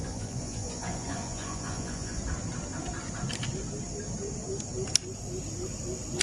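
Steady high chirring of crickets, with two sharp clicks about four and a half and six seconds in as the door of a die-cast toy car is swung open.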